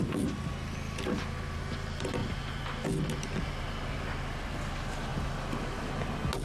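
Hand rivet gun setting pop rivets through a metal roof plate: several sharp clicks and snaps as the handles close and the rivet mandrels break, over a steady low hum.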